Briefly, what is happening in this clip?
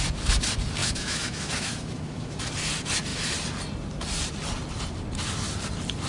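Sandpaper rubbing by hand in irregular back-and-forth strokes.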